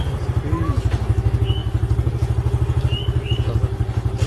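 Small motorcycle engine running steadily at low speed, with a fast, even low pulse. A bird chirps briefly a few times over it.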